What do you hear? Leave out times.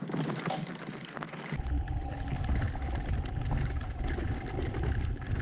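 Zero FXE electric supermoto riding a rocky dirt trail: tyres crunching over loose gravel and stones as it comes closer, growing louder.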